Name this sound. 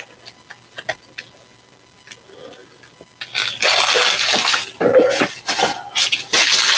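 card pack wrapper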